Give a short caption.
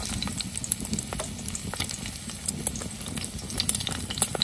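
Pieces of wild hog fat sizzling and popping in a cast iron skillet as they render down into lard, with many small sharp pops.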